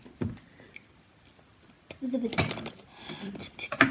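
A metal spoon clinking lightly a couple of times, with a short murmured voice sound about halfway through.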